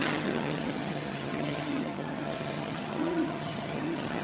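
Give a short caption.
Restaurant dining-room din.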